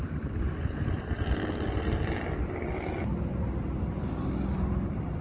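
Jet engines of aerobatic display aircraft, heard as a steady, continuous rumble.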